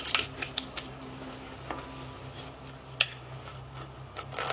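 Scattered light clicks and clinks of handling, the sharpest about three seconds in, as a person shifts on a metal ladder and handles a leather jacket, over a low steady hum.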